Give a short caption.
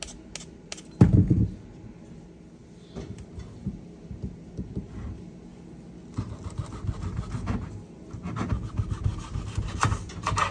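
Vegetable peeler scraping the skin off a raw beetroot in many quick strokes.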